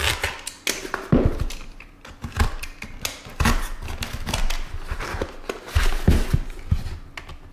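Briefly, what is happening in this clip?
Cardboard shipping box sealed with filament tape being handled and opened: a string of scrapes, rustles and sharp clicks of cardboard and tape.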